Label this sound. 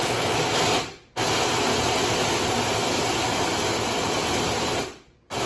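blender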